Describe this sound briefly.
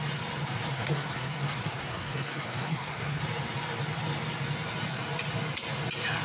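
A metal spatula stirring and scraping through a thick, wet curry in an iron kadai, with a few sharp clicks of the spatula against the pan, over a steady low hum.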